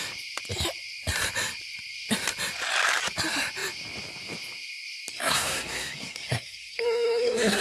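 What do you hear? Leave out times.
Night crickets chirping in a steady chorus.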